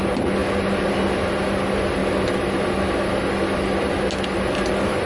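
A steady mechanical hum, with a sharp metallic click about half a second in and another about four seconds in, as a screwdriver pries at the wood plug stuck in a hole saw.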